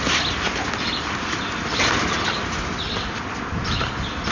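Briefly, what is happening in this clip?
Cheetah cub scuffling on dirt and batting a stuffed toy: soft rustles, scrapes and light thumps, with faint high chirps now and then.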